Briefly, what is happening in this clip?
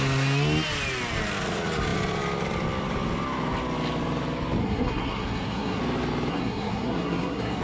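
Gas-powered ice auger's small engine running at high revs.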